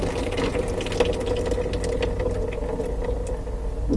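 Water running through a newly installed shower valve and out of the open shower riser, no head fitted, flushing the new lines; a steady hiss with a steady mid-pitched tone. The flow stops with a small knock about four seconds in as the valve is shut off.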